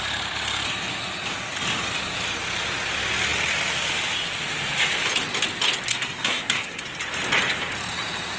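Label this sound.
tractor engine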